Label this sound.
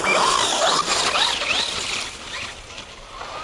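RC truck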